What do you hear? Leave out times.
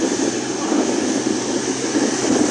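Class 222 Meridian diesel multiple unit pulling away and passing close by, its underfloor diesel engines running under power.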